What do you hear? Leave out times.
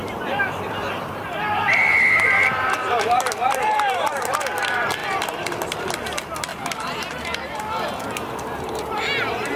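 Indistinct shouting and calling from players and spectators across an open rugby field, a steady babble of voices with no clear words, over a low rumble.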